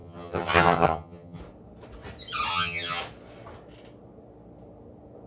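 Stainless French-door refrigerator being shut: a loud knock and clatter about half a second in, then a squeak that falls in pitch about two and a half seconds in.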